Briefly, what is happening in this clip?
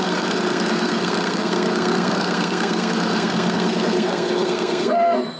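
CNC router spindle spinning a roll of aluminium foil against a blade, slitting the foil: a steady machine running sound.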